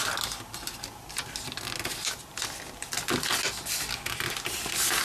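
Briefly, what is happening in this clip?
A sheet of kami origami paper being folded and creased by hand: intermittent rustling and crinkling.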